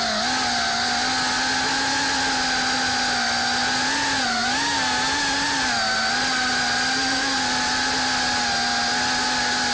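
FPV quadcopter's electric motors and propellers buzzing loudly, recorded on the drone itself. The pitch wavers up and down as the throttle changes, and the sound cuts off abruptly near the end.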